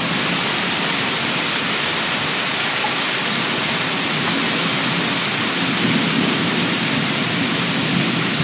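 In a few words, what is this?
thunderstorm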